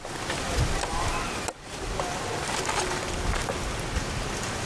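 A few sharp knocks of a cleaver chopping through a raw whole chicken onto a wooden chopping block, the loudest about one and a half seconds in, with birds calling faintly in the background.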